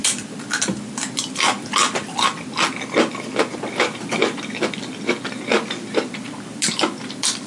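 Close-miked chewing of crunchy food: sharp wet crunches and mouth clicks, irregular at about two a second, with a louder bite just before the end.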